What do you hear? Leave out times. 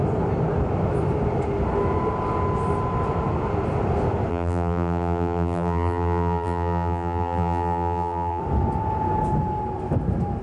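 Duewag B80D light-rail car running between stops, heard from inside the car: a steady rumble of wheels and running gear.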